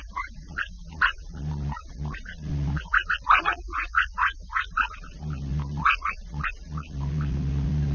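Animal-like snarling and growling in rapid bursts, coming in three runs of a second or two each. A steady low hum returns near the end.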